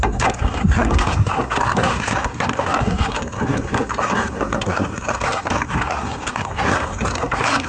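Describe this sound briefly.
Wire crab trap clinking and rattling with irregular metallic clanks, water sloshing and dripping.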